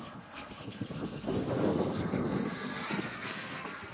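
Radio-controlled model airplane flying past overhead. Its engine noise swells to a peak about two seconds in, then fades as it moves away.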